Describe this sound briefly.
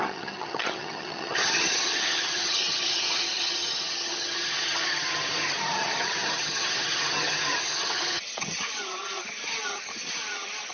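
Angle grinder fitted with a sanding disc sanding wooden chair parts, its motor whine wavering in pitch as the disc is pressed onto the wood.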